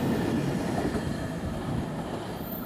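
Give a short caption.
JR Kyushu 883 series electric train pulling away: its motor whine climbs in pitch in several tones as it accelerates, over wheel and rail rumble.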